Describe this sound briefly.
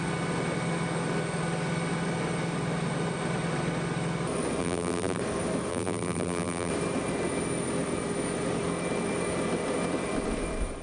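US Marine AAV7 amphibious assault vehicle under way in the water, its diesel engine and drivetrain running as a loud, steady drone with a high whine, heard from the open top hatch.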